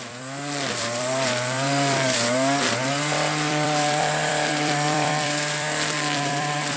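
Engine of a petrol string trimmer running at high speed while cutting tall grass. The engine pitch rises and dips under the changing load for the first few seconds, with a sharp crack about three seconds in, then holds steady until it cuts off at the end.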